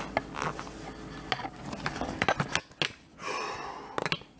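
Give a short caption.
Handling noise from a metal spoon and the camera being moved over a bowl of dry cereal.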